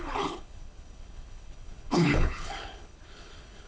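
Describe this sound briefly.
A man's strained grunts and breaths as he pulls up on a chin-up bar.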